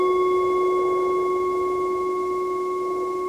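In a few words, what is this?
singing bowl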